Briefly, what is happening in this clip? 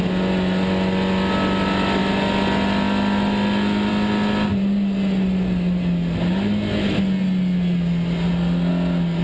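SEAT Leon Supercopa race car's engine, heard from inside the cabin, running hard around the circuit. Its pitch climbs under acceleration and drops sharply at each gear change, several times over.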